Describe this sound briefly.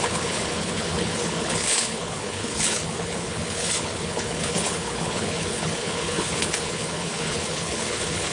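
Luffa and pork stew simmering in a frying pan, the sauce bubbling and sizzling steadily with many short crackles, over a faint steady hum.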